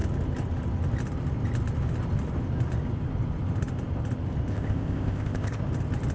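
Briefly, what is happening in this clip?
Steady low rumble of a moving passenger vehicle heard from inside, with a continuous scatter of rattles and clicks.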